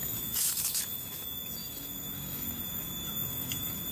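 A crisp kerupuk cracker bitten into and crunched, a quick crackling run lasting about half a second, starting about half a second in, followed by softer chewing. Under it a steady high whine.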